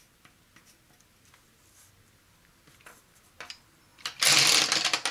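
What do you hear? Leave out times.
Wooden Crayola colored pencils clacking and rattling against each other in short bursts as a handful is handled.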